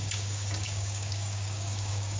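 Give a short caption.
Curry sauce simmering and sizzling gently in a frying pan on low heat.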